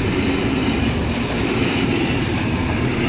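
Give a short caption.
Container freight train rolling past.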